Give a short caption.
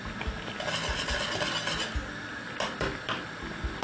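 Wire whisk stirring thick cornmeal porridge in a stainless steel pot, its wires clinking against the pot.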